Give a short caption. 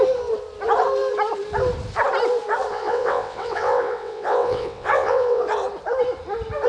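Hunting hounds baying on a black bear's trail, a steady run of overlapping barks and drawn-out bawls from several dogs: the pack is running the bear close behind it.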